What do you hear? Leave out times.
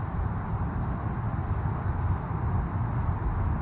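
Steady low rumbling background noise with a faint high steady tone above it, and no distinct event.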